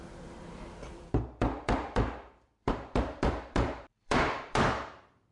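Hammer blows driving a wooden bow-tie inlay into its recess in a camphor laurel slab: a quick series of sharp knocks starting about a second in, three or four a second in short runs with brief pauses, each trailing off briefly.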